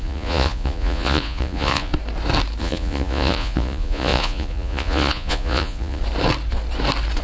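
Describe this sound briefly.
Shaved ice being chewed, heard close up.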